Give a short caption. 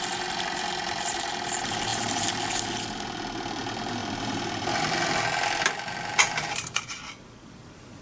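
Light clinks and scrapes of a small metal baking tray and glassware being handled. For much of the time a steady electric hum from a small appliance runs under them.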